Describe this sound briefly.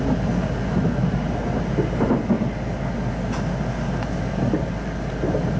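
Keihan electric train running along the line, heard from inside the carriage.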